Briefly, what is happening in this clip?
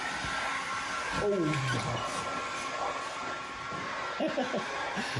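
A steady electric whine with a constant high tone, like a blower or hair-dryer-type motor running in the background.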